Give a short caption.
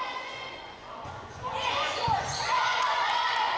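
Indoor volleyball play in a gymnasium: sharp hits of the ball several times over.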